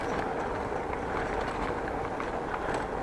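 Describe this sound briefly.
Bicycle riding along a city street.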